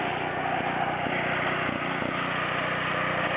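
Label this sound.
lawn tractor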